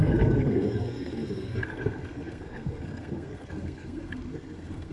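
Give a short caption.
Scuba diver breathing underwater through a regulator.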